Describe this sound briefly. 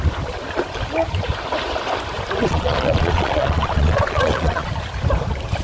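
Shallow river water rushing and rippling over a stony bed, with wind rumbling on the microphone.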